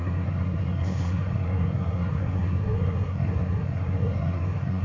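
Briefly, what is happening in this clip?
Loud, steady low machinery drone holding one pitch, with a constant hum and no change in speed.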